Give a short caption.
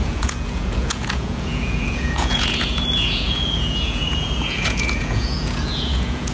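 Clear plastic photocard-binder sleeves rustling and crackling with sharp clicks as cards are slid into the pockets and the pages are turned.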